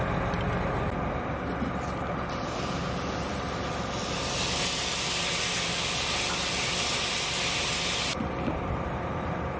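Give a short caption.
Water from a garden hose running into a plastic liquid-fertilizer tank on a planter.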